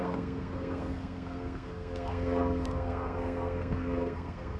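An engine drones steadily with a low, even hum, swelling a little in loudness about halfway through.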